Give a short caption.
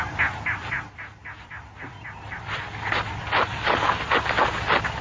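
Spotted hyena calling.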